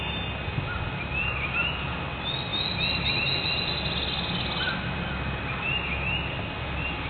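Songbirds calling in the woods: short chirping phrases every second or so, with a brief trill about the middle, over a steady low outdoor background noise.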